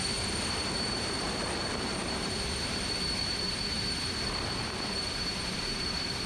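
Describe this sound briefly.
A high-speed electric motor running with a steady whine over rushing air.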